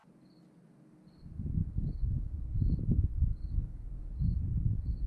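A cricket chirping steadily, about one short chirp every three-quarters of a second. From about a second in, louder low gusts of wind rumble on the microphone.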